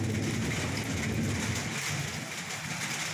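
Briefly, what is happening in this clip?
Steady heavy rain with thunder rumbling low under it.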